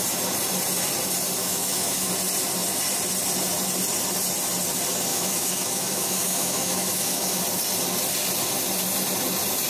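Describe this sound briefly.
High-speed laser cutter at work, its head darting about to cut a pattern of small shapes into paper: a steady hissing hum with a fast, fluttering mechanical texture from the machine's motion system and fans.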